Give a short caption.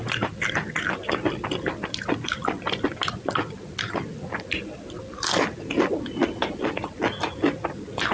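Close-up mouth sounds of a person chewing crisp dahi puri (golgappa shells filled with yogurt): steady crunching and chewing.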